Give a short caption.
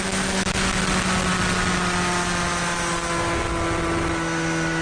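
Onboard sound of an RC Edge 540 model plane's motor and propeller running at high throttle, with rushing air over the camera.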